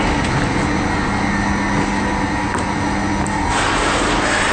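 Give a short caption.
Steady workshop hum.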